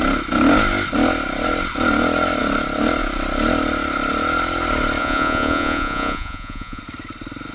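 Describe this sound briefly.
Off-road dirt bike engine running as the bike is ridden over a rough, muddy trail, the throttle rising and falling, with knocks and clatter from the bike over bumps.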